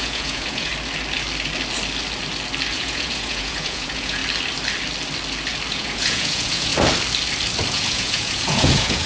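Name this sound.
running water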